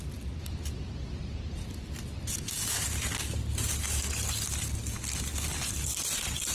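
Dry leaf litter and bark debris rustling and crunching as a hand pushes it around and sets a stick back against a rotting log, starting about two and a half seconds in and loudest near the end, over a steady low rumble.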